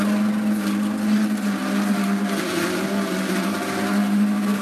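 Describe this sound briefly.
Electric juicer motor running with a steady hum while beetroot chunks are pushed down the feed chute and crushed.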